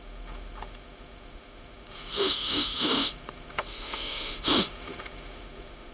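Breathy sounds from a person close to the microphone: three quick bursts, then a hissing breath lasting about a second that ends in one sharp burst.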